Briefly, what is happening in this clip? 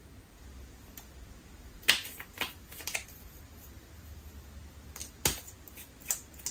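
Slime being worked by hand, giving soft sticky clicks and small air-bubble pops in scattered little clusters.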